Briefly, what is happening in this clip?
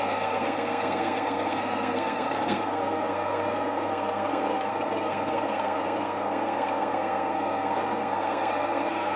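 Bandsaw running steadily while its blade cuts through a block of timber being fed by hand.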